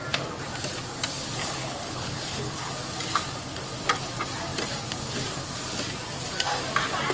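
Flat noodles sizzling on a flat iron griddle as metal spatulas toss them, with sharp clacks of the spatulas striking the griddle every second or so and several in quick succession near the end.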